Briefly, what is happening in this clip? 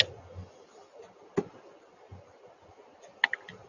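Scattered sharp clicks from computer input devices, a handful at irregular intervals.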